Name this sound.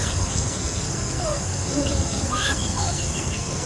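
insects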